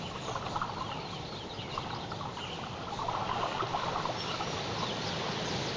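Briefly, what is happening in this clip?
Outdoor ambience of birds chirping and calling, many short scattered chirps over a steady hiss.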